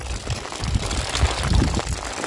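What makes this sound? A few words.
rain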